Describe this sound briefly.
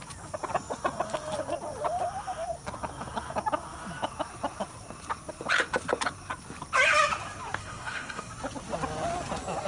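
Free-range Rhode Island Red hens clucking at feeding time.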